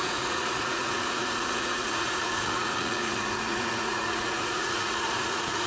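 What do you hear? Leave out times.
Bee vacuum's motor running steadily, a constant hum with no change in pitch.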